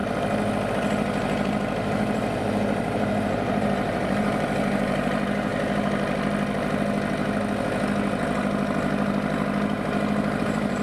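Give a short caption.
Belarus tractor's diesel engine running steadily at low speed while pulling a loaded rice trailer through mud, growing slightly louder as it approaches.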